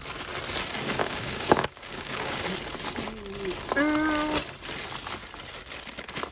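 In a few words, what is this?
plastic bag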